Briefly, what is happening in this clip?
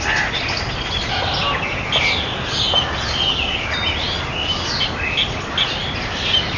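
Many small birds chirping and twittering in short repeated calls.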